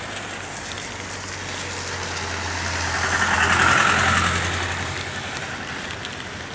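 A motor vehicle passing close by, its engine and tyre noise swelling to a peak about three seconds in and then fading away over a steady low hum.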